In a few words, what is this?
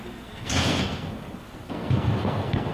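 footsteps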